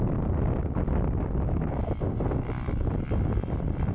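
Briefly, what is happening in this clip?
Trail motorcycle engine running, with wind buffeting the microphone.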